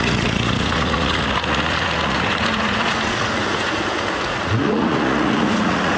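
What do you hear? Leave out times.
Engines of a line of Mopar cars, Dodge Challengers and a V10 Dodge Viper, pulling away one after another, their pitch shifting as they pass.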